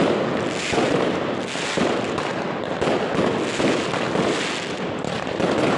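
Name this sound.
fireworks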